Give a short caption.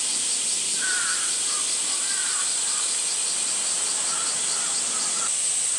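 Crows cawing in a few short calls spread through, over a steady high drone of summer cicadas.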